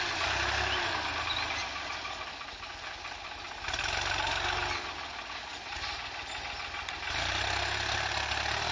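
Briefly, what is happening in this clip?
New Holland TT55 tractor's diesel engine running steadily as it pulls a cultivator through dry soil, its pitch shifting slightly.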